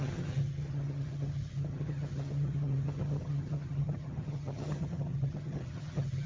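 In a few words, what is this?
motorboat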